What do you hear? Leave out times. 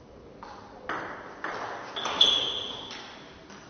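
Table tennis ball clicking off rackets and table in a rally, echoing in a hall.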